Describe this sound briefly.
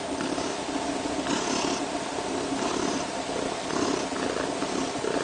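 Siberian cat purring steadily.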